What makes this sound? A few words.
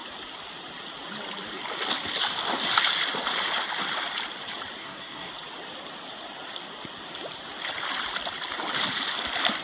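river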